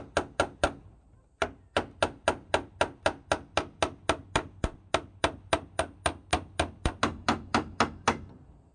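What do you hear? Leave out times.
Hand hammering on wood.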